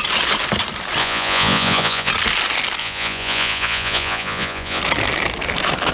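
Hands rummaging through a bin of mixed secondhand goods: a dense, continuous rustle and clatter of objects knocking and sliding against each other, heaviest about one and a half seconds in.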